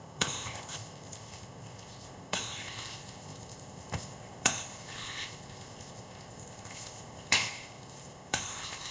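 Thick batter being mixed by hand in a glass mixing bowl: the utensil knocks against the glass about six times at uneven intervals, the loudest knock near the end, with soft scraping through the batter after each stroke.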